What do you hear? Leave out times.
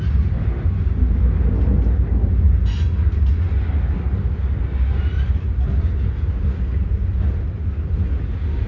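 Freight train rolling past with a steady, heavy low rumble.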